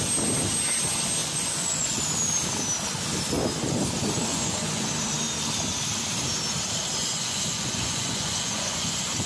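Turbine helicopter hovering low and settling onto a helipad: steady rotor chop under a high turbine whine that slides down in pitch from about one and a half seconds in.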